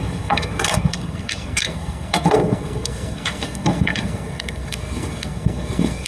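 Scattered metallic clicks and clinks as a Smith & Wesson Victory .22 pistol is taken apart: a T-handle hex key turns the barrel screw and the steel barrel comes off the frame. The loudest clink comes about two and a half seconds in, over a low steady hum.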